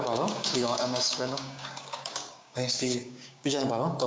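A man talking in short phrases, with computer keyboard keys typed in the pauses between them.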